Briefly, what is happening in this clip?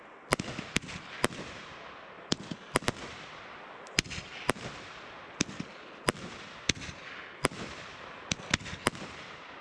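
Fireworks display.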